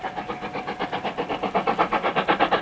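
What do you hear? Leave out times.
Steam locomotive working hard as it approaches, its exhaust chuffing in a quick, even rhythm.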